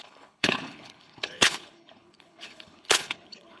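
Three sharp single gunshots, roughly a second or more apart, with a few fainter cracks between them.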